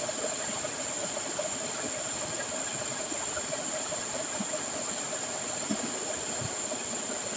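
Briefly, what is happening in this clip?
Steady rushing hiss of slurry pouring from two pipes through cloth filter bags into a concrete sump as gold-processing tanks are emptied, with a constant high-pitched whine over it.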